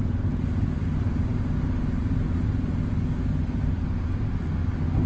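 Steady low rumble of road and engine noise heard inside a moving vehicle's cabin, with a brief low thump about four and a half seconds in.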